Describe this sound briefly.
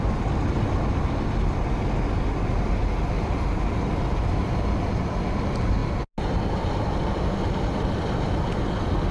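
Steady road and engine noise of a car driving at speed, heard from inside the cabin.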